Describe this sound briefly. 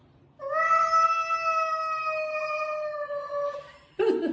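Cat yowling during a standoff with another cat: two long, drawn-out cries.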